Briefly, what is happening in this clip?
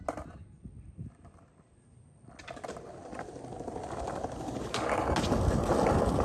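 Skateboard wheels rolling over stone paving tiles.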